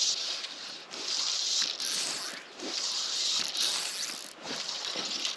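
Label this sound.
fly line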